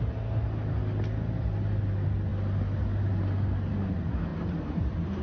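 A motor vehicle's engine running close by as a steady low hum, its pitch shifting about four seconds in.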